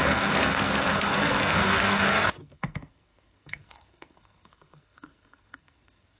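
Countertop blender running at full speed, blending peeled mandarins and oranges with water into pulpy juice, cutting off suddenly about two seconds in. After it, faint clicks and the quiet splash of the juice being poured into a glass.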